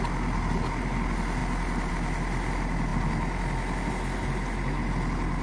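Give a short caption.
JCB 3DX backhoe loader's diesel engine running steadily with a constant whine while the backhoe arm works in brush.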